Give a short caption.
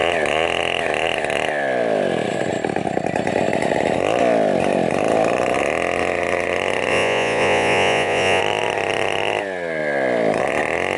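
STIHL 070 chainsaw, a big two-stroke, running while ripping a log into planks.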